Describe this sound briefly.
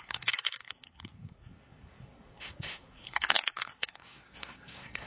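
Aerosol spray can of clear coat hissing as it sprays, first in a few separate blasts.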